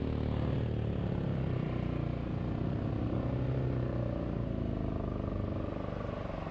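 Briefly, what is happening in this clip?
Off-road motorcycle engine running steadily at trail pace, its note rising and falling a little with the throttle.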